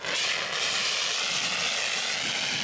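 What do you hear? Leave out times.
Hand-held dry-powder fire extinguisher discharging.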